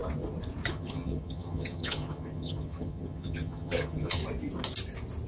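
Person chewing a mouthful of rice noodles, a string of short wet smacks and clicks of the mouth about once or twice a second.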